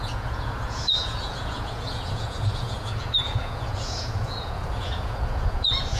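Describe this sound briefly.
Recorded Abert's towhee giving its common call.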